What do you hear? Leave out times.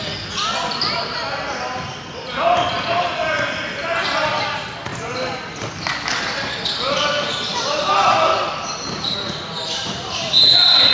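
Basketball being dribbled on a gym floor during play, with players and spectators shouting throughout in a large echoing hall.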